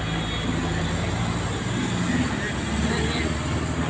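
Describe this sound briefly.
Street traffic, with a diesel city bus engine running close by under the voices of people around street-market stalls.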